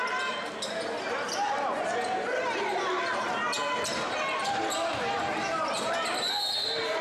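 Basketball dribbled on a hardwood gym floor amid shouting voices of players and spectators, echoing in a large gym. A brief shrill high tone sounds near the end.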